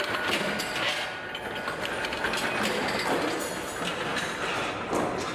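Flywheel power press punching round blanks out of a steel plate: repeated sharp metallic clanks over a steady machine clatter.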